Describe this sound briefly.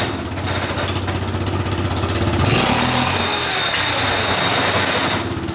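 Yamaha Rhino UTV's single-cylinder engine and drivetrain running as the vehicle is driven a short way. It gets louder.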